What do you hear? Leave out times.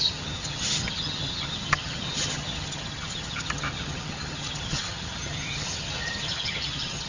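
Outdoor ambience with a steady low rumble and birds chirping in short trills, while scattered small clicks and rustles come from wires being twisted together by hand.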